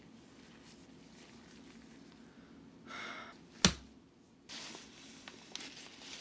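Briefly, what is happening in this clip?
Kitchen handling sounds: a few sharp knocks and clicks.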